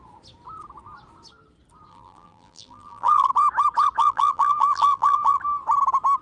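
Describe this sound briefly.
Zebra doves (perkutut) singing.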